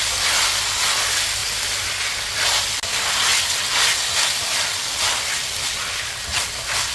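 Ground pork filling with diced vegetables sizzling in a stainless steel pan as a wooden spatula stirs and scrapes it in repeated strokes, with a steady frying hiss underneath.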